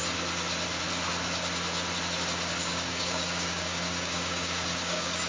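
Steady hiss with a faint low hum, even in level throughout.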